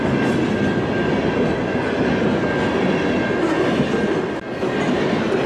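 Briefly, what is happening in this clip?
Loaded freight hopper cars of a potash train rolling past at track speed, about 40 mph, with a continuous loud rumble and the clickety-clack of wheels over the rail joints. A steady high-pitched wheel squeal rides over the rumble.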